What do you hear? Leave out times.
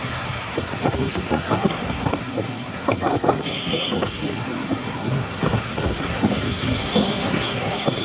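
Road traffic and the vehicle's own running, heard from inside a moving car, with irregular taps and knocks throughout and a couple of brief high tones.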